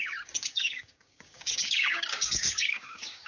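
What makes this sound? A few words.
budgerigar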